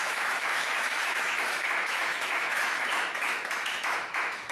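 Audience applauding, a dense patter of many hands clapping that dies down right at the end.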